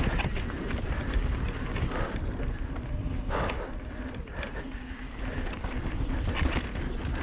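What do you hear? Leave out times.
YT Decoy electric mountain bike descending a dirt trail: a steady rumble of tyres rolling over the dirt with wind on the microphone, and many short rattles and knocks from the bike over bumps.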